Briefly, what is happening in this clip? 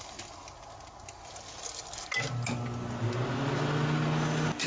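Microwave oven keypad beeping as buttons are pressed, about nine short high beeps.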